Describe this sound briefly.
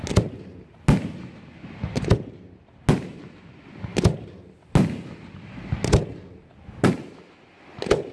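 Aerial firework shells bursting.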